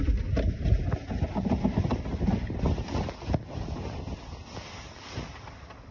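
A plastic kayak hull sliding fast down a snowy hill, with a loud scraping rumble of snow and frozen grass rushing under and against the hull and many small knocks from bumps. Wind buffets the microphone, and the noise eases a little near the end as the run slows in the tall grass.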